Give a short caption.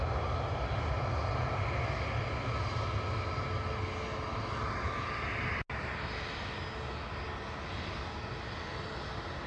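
Jet airliner engines.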